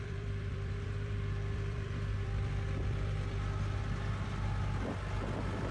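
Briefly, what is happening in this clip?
Massey Ferguson 260 tractor's diesel engine, fitted with a Stanadyne injection pump, running steadily under load while pulling a tined cultivator.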